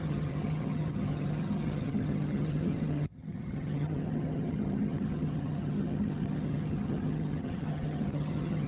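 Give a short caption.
Gravity-feed airbrush spraying paint onto a steel goalie mask cage.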